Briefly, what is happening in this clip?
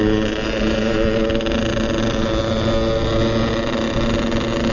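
Yamaha RX-King two-stroke motorcycle engine running under steady throttle while riding, with wind and road noise.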